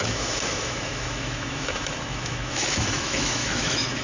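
Low steady hum of a desktop PC running as it boots, just switched on. A single sharp click comes just after the start, and a short rustling swell comes near three seconds in.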